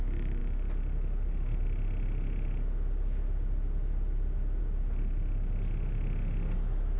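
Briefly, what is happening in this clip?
Inside a moving double-decker bus: the steady low rumble of the bus running, with a constant hum. A few sharp clicks and rattles break through now and then.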